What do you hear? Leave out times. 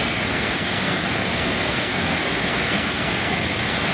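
Steady rushing of a small waterfall and fast mountain-stream water pouring over rocks into a pool.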